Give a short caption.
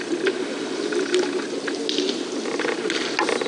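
Baseballs popping into leather gloves during a game of catch: about ten sharp pops at irregular intervals over steady low background noise.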